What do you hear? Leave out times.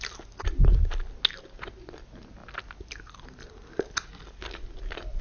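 Close-miked eating sounds of masala chicken and fried rice being bitten and chewed, with many small irregular mouth clicks throughout.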